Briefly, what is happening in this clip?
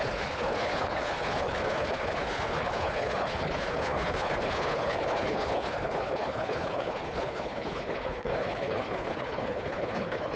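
A steady rush of wind and road noise from a Honda CB150R motorcycle on the move.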